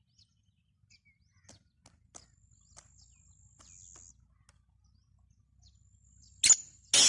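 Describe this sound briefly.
Black francolin calling.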